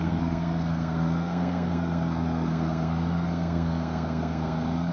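Diesel engine of an Escorts Hydra mobile crane running at a steady, unchanging speed.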